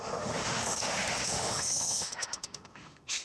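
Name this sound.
rustling leaves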